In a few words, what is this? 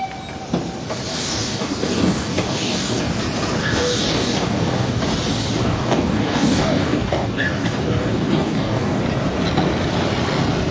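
steam locomotive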